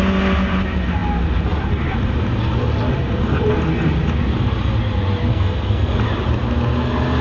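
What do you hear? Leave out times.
Mazda MX-5 race car's four-cylinder engine under hard acceleration, its pitch climbing slowly and dropping sharply several times with gear changes and lifts for corners.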